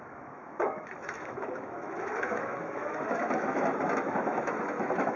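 Jungheinrich EFG 320 electric forklift driving off over paving stones: tyres crackling and crunching on grit, with a faint whine from the electric drive that rises in pitch as it speeds up. A sharp click about a second in.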